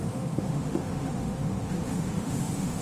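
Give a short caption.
Ground beef and grated carrots sizzling in a frying pan as they are stirred with a wooden spatula, with occasional light taps and scrapes of the spatula on the pan, over a steady low hum.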